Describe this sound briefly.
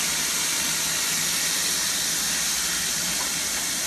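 Steady hiss and suction rush of a rotary spinner tile-cleaning tool spraying water and vacuuming it back up through its hose as it is worked across wet tile.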